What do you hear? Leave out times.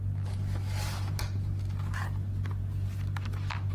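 A pen writing on the page of a spiral-bound journal: scattered light scratches and taps over a steady low hum.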